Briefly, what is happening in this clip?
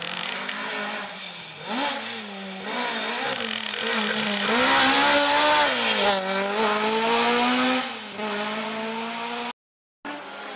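Historic rally cars, among them Mk2 Ford Escorts, being driven hard past the spectators. The engines rev up and drop back again and again through the gear changes.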